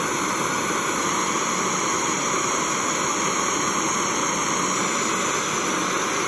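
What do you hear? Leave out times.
Handheld brass gas blowtorch burning, its blue flame giving a steady, even hiss.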